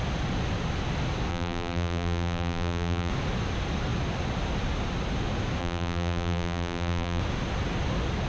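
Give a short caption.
Loud, steady rush of falling water from Iguazu Falls, an unbroken wash of noise with no let-up.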